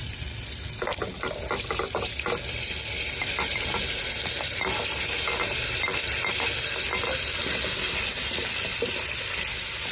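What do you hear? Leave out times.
Julienned carrots and sliced onions sizzling in olive oil in a frying pan as a spatula stirs them.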